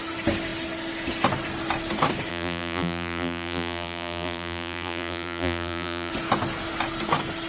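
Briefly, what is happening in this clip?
Automatic paper-tube crimping machine with bottom-cap inserting running.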